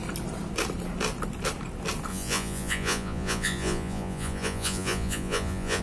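Close-up chewing of a mouthful of fresh salad of cucumber, tomato and lettuce: soft irregular crunches, several each second.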